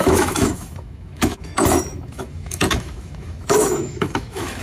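A bearing puller kit in a hard plastic carry case being handled on a workbench: several sharp knocks and clicks, the loudest about two seconds in, some with a short metallic ring.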